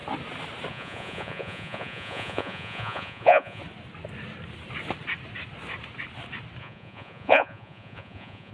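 Hunting dogs giving voice on a chase: two loud, short yelping barks about three and a half and seven and a half seconds in, with fainter yips in between.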